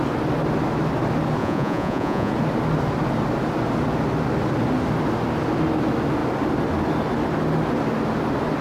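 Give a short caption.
Steady low mechanical hum over an even rushing noise.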